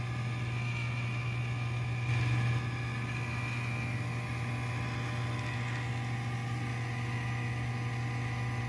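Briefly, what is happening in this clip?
Small geared electric motor running steadily, turning the whirligig's crank mechanism on a test run.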